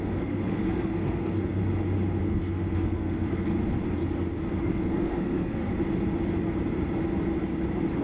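Cabin noise inside a Boeing 737-800 rolling on the ground: the steady hum of its CFM56-7B jet engines mixed with the rumble of the wheels on the pavement.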